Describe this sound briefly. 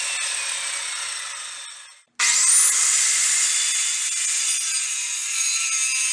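Corded circular saw cutting a wooden board.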